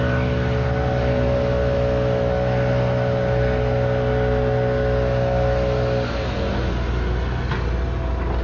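Bobcat T870 compact track loader's diesel engine running steadily close by as the machine drives up with its bucket; about six seconds in the even engine note breaks up into a rougher, noisier sound.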